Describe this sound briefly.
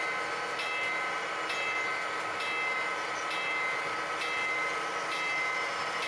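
HO-scale model train rolling past with a steady whine of several tones and evenly spaced clicks from the wheels crossing rail joints.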